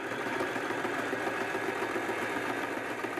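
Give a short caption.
Sewing machine running at speed, stitching through two layers of fabric.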